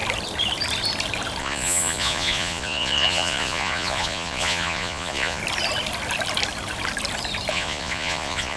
Court-St.-Étienne, Belgique - The Thyle river
The Thyle river, on a quiet rural place.
Court-St.-Étienne, Belgium